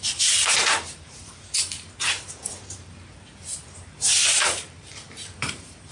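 Thin Bible pages rustling and swishing under the hands as they are turned and smoothed, in several short strokes, the longest about a second in and again past the four-second mark.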